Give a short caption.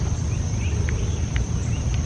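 Outdoor ambience.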